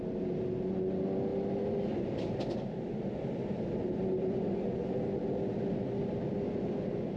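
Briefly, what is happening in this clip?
2015 BMW F80 M3's twin-turbo inline-six, straight-piped with the secondary cats deleted, droning under load on the drive. Its pitch climbs and falls back several times, with a handful of brief sharp clicks scattered through.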